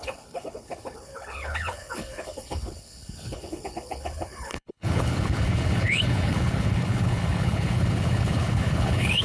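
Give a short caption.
Chickens scratching and pecking with soft clucks.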